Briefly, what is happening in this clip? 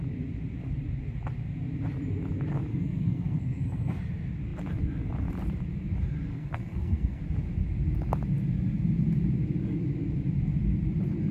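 Steady low outdoor rumble with scattered light clicks of footsteps and twigs on a woodland dirt path.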